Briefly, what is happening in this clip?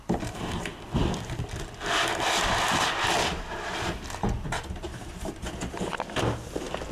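Cardboard laptop box being opened by hand and its packed contents pulled out: a string of knocks and taps with scraping, rustling stretches of cardboard and wrapping.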